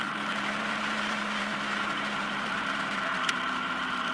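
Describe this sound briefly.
Steady engine drone of a moving vehicle, holding nearly the same pitch throughout, with a few sharp clicks or knocks at intervals.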